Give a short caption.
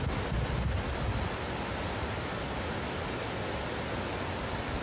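Steady, loud rush of a four-tier waterfall, about 40 m high, pouring over rock into its plunge pool. A few brief low rumbles rise underneath now and then.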